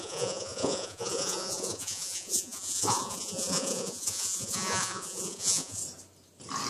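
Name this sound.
dog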